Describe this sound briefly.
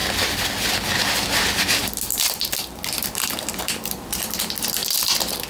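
Plastic wrapping crinkling and rustling.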